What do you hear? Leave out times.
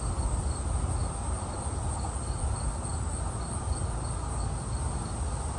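Insects trilling steadily with a continuous high-pitched drone.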